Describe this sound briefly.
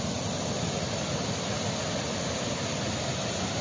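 Waterfall rushing: a steady noise of falling water that grows gradually louder, with two short clicks along the way.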